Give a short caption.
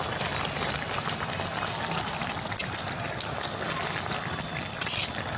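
Thick fish curry sloshing and pouring as it is ladled from a wok into a steel bowl, with a few sharp metal clinks.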